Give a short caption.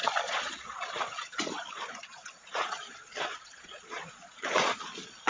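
Footsteps in rubber boots on loose river gravel and splashing through a shallow, stony stream, as a string of irregular sharp steps.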